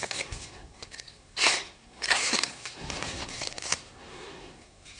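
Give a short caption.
Freshly honed bench chisel slicing into a sheet of paper in several short, crisp cuts, with paper rustling between them: a test of the edge's sharpness.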